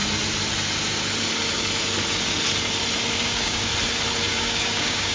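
Jeweller's flexible-shaft rotary tool running at a steady speed while its handpiece polishes a ring: an even motor hum with a high hiss.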